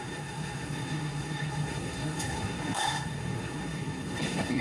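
A bowl knocks against the rim of an aluminium pressure cooker with one sharp, ringing clink about two-thirds of the way through, then a few softer knocks near the end, as coconut milk is poured into the simmering stew.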